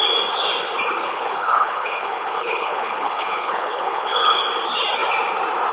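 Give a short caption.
Rainforest ambience.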